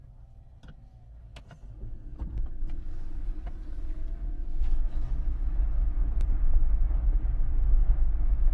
Sound effects > Vehicles
Jeep-4xe-Slow-Binaural-F2025
Jeep: door opens, closes, seatbelt fastened, car starts, slow drive. Recorded with a binaural microphone on a Zoom H6
Driving, Start-Stop, Jeep